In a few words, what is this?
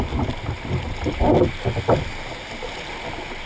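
kayak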